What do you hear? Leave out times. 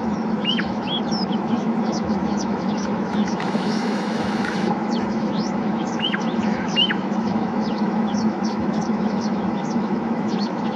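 Small birds chirping faintly in the background: many short, high chirps throughout.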